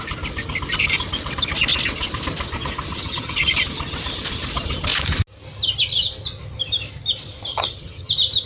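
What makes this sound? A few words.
chick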